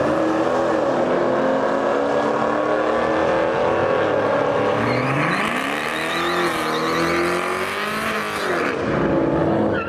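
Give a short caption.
Drag-racing engines revving up and dropping back several times.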